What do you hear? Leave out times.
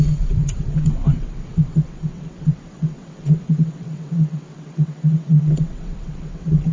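Snap ring pliers and a steel snap ring clicking against a cast fan angle drive housing as the ring is squeezed and worked into its groove above the bearing.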